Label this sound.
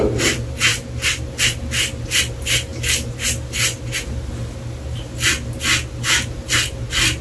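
safety razor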